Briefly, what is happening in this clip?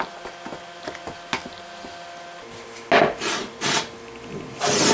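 Wooden dowels and plywood rings knocking together in quick clusters of sharp knocks as the dowels are fitted into the rings.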